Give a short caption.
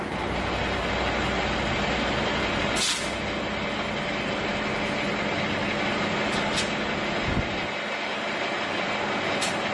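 Metal lathe running steadily while cutting a steel bar.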